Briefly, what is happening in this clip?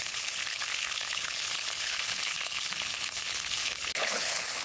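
Chopped onion sizzling as it fries in hot oil with whole spices in a metal pot.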